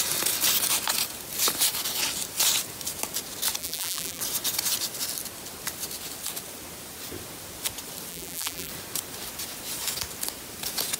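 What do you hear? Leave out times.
Origami paper rustling and crackling as fingers fold and crease it: a faint string of short crinkles and clicks.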